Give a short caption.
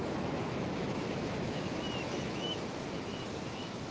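Atlantic surf breaking and washing up the beach in a steady rush.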